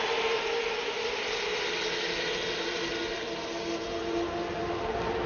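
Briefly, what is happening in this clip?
A pack of IROC V8 stock cars at full throttle just after the green flag, their engines blending into one steady droning chord.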